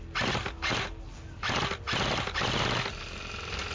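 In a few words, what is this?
airsoft gun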